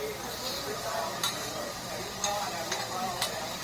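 Vegetables and onions sizzling on a teppanyaki steel griddle while a metal spatula scrapes and clacks against the plate, with several sharp clacks spread through. Restaurant chatter runs underneath.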